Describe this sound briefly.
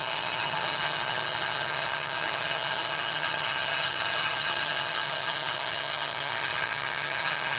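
Two EMD SD70ACU diesel-electric locomotives pushing hard at the rear of a heavy loaded coal train on an upgrade, their engines working at high throttle.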